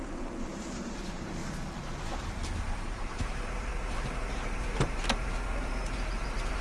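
A car driving up a dirt road and pulling up, its engine and tyres rumbling steadily louder as it comes closer. A car door clicks open about five seconds in.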